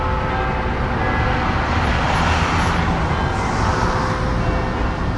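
City street traffic: a steady low rumble of road traffic, with a louder hiss of a vehicle passing that swells and fades in the middle.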